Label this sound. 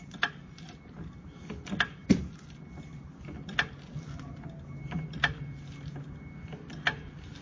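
floor jack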